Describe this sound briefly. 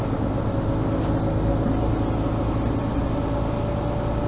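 Mercedes-Benz Citaro G articulated diesel bus heard from inside while riding.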